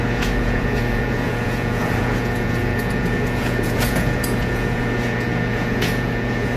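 Steady mechanical hum of several held tones, with a few faint, scattered clicks.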